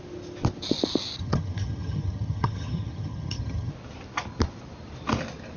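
A few sharp, scattered clicks and light knocks, with a short hiss about half a second in.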